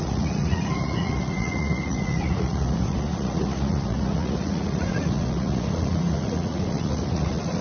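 Insects, crickets or cicadas, trilling in one steady, unbroken high tone, over a faint low hum.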